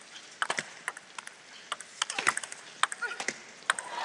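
Table tennis rally: a plastic ball clicking sharply off the rackets and the table in a quick, irregular run of hits.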